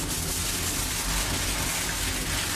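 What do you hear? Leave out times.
Lean red meat sizzling steadily in a hot iron frying pan.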